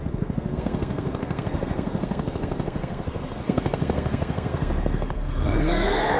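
Black Hawk-type military helicopter rotors beating in a fast, even rhythm as the helicopters fly past. About five seconds in, the rotor beat gives way to a loud rising mechanical whine.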